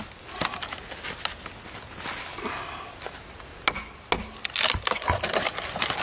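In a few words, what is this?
knife on bark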